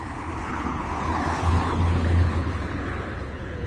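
A car passing close by: tyre and engine noise swells to a peak about two seconds in, with a low rumble, then fades.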